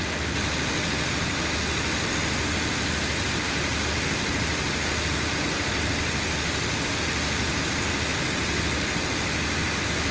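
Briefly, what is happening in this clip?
Steady low drone of a stopped diesel passenger train's engines running at idle, with a strong constant hum and no change in pitch or level.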